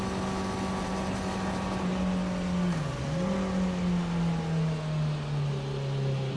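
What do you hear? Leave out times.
Kawasaki Z900's inline-four engine running through an Ixil SX1 full exhaust system while the bike is ridden. The engine holds a steady note.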